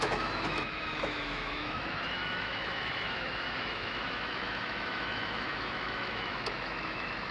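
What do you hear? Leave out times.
Crane-fed mobile wood chipper's engine and hydraulics running steadily, with a whine that rises and falls in pitch as the loading crane moves.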